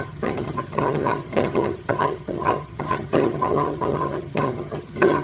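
A spatula scraping and stirring ground chili, shallot and garlic spice paste in a heavy black pan in quick repeated strokes. The paste is being dry-sautéed without oil.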